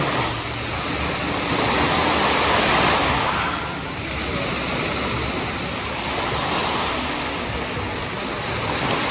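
Sea waves washing onto the shore: a steady rush of surf that swells about one and a half seconds in and eases off again a couple of seconds later.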